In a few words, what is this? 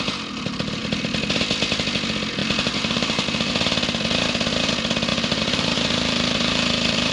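RC helicopter engine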